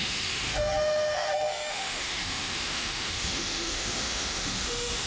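Steam locomotive moving slowly, with a loud continuous hiss of steam venting from its cylinder drain cocks around the wheels. A brief steady two-note tone sounds about a second in.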